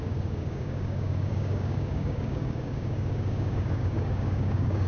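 An engine running steadily with a low, even hum, growing a little louder about three and a half seconds in.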